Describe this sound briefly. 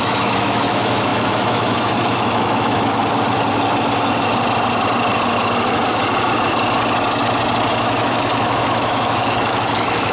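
Caterpillar D7E crawler dozer's diesel engine idling steadily, with an even clatter.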